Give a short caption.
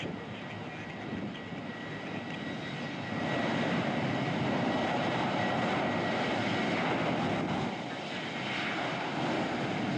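Boeing 737 airliner's jet engines at takeoff power during the takeoff roll.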